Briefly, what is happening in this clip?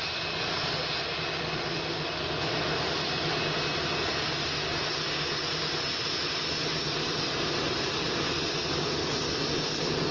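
Boeing 787's twin Rolls-Royce Trent 1000 turbofan engines running at taxi power as the airliner taxis onto the runway for takeoff. A steady jet engine roar and whine that grows gradually louder as the plane comes closer and turns.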